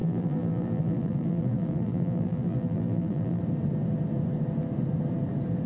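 Airliner jet engines heard from inside the passenger cabin, running at high power for the takeoff roll: a loud, steady rumble with a steady whine over it, the engines having just spooled up.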